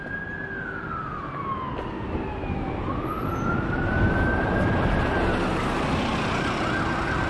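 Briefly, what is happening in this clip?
An emergency vehicle's siren over street traffic.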